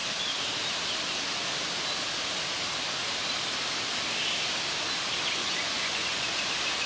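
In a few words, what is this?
outdoor ambience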